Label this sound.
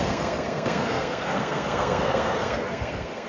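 sea waves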